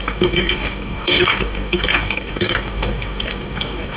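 Metal fork scraping and clinking against a glass plate while scooping up mashed potatoes. There are several short clinks, the sharpest about a second in.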